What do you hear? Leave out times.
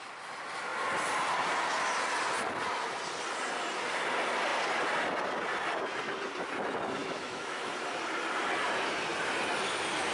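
Intermodal freight train hauled by an E.405 and an E.412 electric locomotive passing close by, its long string of container and tank wagons rolling past on steel wheels with a high ringing whine.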